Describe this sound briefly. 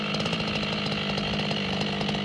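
Losi 5T's two-stroke gas engine idling, with runs of quick throttle blips that rise and fall in pitch.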